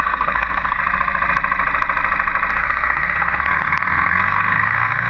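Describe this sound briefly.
Dirt bike engine running under way, its pitch rising and falling with the throttle.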